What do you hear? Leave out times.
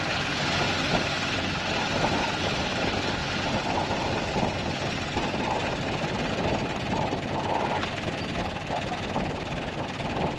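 Vehicle engine idling steadily, a constant low rumble with no revving.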